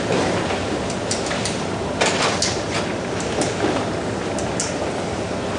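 Scattered light clicks and taps from a VR headset being handled and fitted, over a steady room hum.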